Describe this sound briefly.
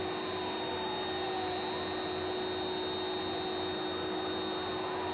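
Airbus A300-600ST Beluga's turbofan jet engines running at taxi power.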